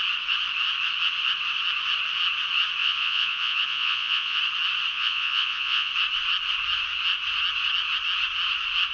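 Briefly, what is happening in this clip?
A large chorus of frogs calling all at once from a flooded rice paddy, a dense, steady din of overlapping croaks with no break.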